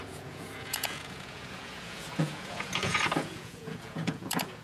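A few scattered light clicks and knocks of a laser printer's plastic imaging drum unit being handled and turned in the hands, the sharpest about one, two and a half, and four and a half seconds in.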